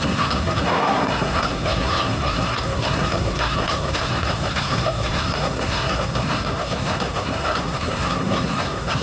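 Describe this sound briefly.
Quarter-scale model 1915 Case steam traction engine running under steam: steady hissing over a fast mechanical ticking.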